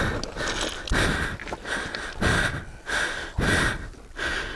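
A man breathing hard, with a heavy breath about once a second, out of breath from wrestling a dropped heavy adventure motorcycle on a steep rocky slope.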